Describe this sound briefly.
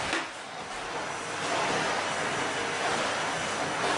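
Henry cylinder vacuum cleaner running with a steady rushing suction noise.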